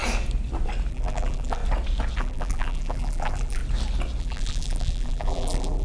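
Close-miked eating of rice with soup: wet chewing and mouth clicks, with a louder wet spoonful near the end.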